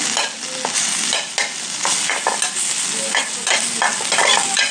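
Metal spatula scraping and knocking against a stainless steel frying pan while minced chicken in curry paste is stir-fried, about two to three irregular strokes a second over a steady sizzle.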